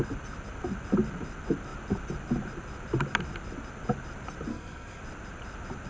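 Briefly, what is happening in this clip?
Trail camera microphone's steady hiss.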